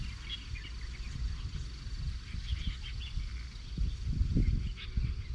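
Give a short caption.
Outdoor ambience of insects chirping in many short, scattered calls over a thin steady high tone.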